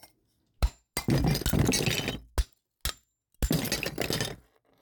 Sound effects > Objects / House appliances
Breaking pot long
A mug being smashed with a hammer - taking several smashes
ceramic, pottery, mug, breaking